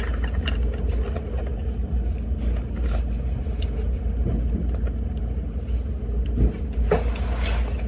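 Small clicks and ticks of steel pliers gripping and twisting a masking-taped finial on a brass ball bearing hinge, a few scattered and a short cluster near the end, over a steady low background rumble.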